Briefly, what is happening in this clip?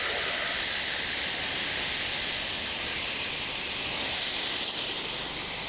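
High-pressure washer jet spraying through a 40-degree fan nozzle onto wet pavement.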